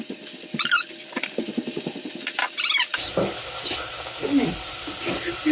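Chef's knife slicing through tomatoes and tapping on a wooden cutting board in a run of short knocks, with two brief high squeaks, one about half a second in and one about two and a half seconds in.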